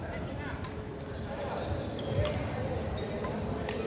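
Sports-hall badminton sounds: sneakers squeaking on a wooden court, several sharp racket-on-shuttlecock hits from nearby courts, and voices in the background.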